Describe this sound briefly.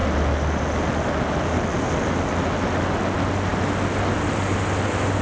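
Wind rushing over an onboard camera on a twin-motor electric TwinStar RC plane in flight, with a steady low buffeting.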